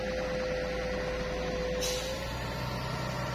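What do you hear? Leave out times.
Truck-mounted concrete boom pump running steadily under load, its engine holding a droning note with a few steady tones.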